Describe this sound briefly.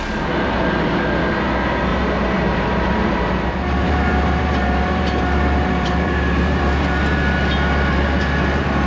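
Kubota compact tractor's diesel engine running steadily under way.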